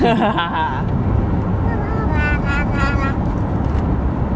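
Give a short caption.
Steady road rumble inside a moving car. Over it a baby vocalizes.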